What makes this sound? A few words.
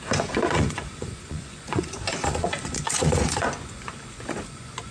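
tools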